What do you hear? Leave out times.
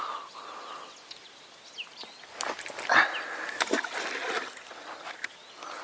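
Small birds chirping faintly.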